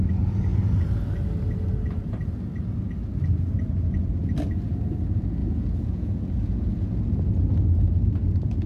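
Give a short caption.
Steady low rumble of a car driving on a rain-soaked road, heard from inside the cabin.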